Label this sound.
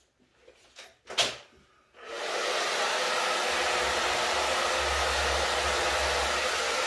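hair dryer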